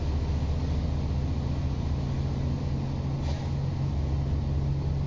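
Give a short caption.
Engine and road noise of a vehicle in motion, heard from inside it as a steady low rumble.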